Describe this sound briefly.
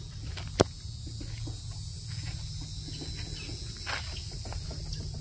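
Dense, steady, high-pitched insect chorus, with footsteps along the trail.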